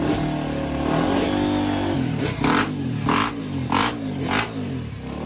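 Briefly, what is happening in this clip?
Small two-stroke youth motocross bike running in place, its engine revved up and down again and again with several quick throttle blips in between.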